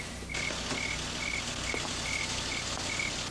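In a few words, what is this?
cricket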